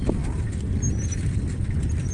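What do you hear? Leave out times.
Steady low rumble of a bicycle ride on a paved road, the sound picked up by a handheld phone while riding.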